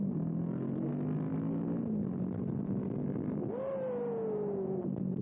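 Kawasaki Ninja 650's parallel-twin engine running under way in traffic, with wind and road noise, picked up by a mic inside the rider's helmet. The engine note rises and falls a little. About three and a half seconds in, a higher tone slides steadily down over about a second and a half.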